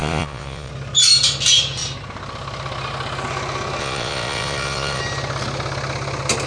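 Tractor engine idling. About half a second in it drops to a lower, pulsing idle, followed shortly by a few short high hissing squeals. A single sharp click comes near the end.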